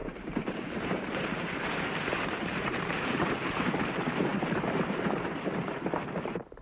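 A band of horses galloping, a dense rumble of many hoofbeats that swells up and holds. It cuts off abruptly near the end to a thinner clatter of hooves.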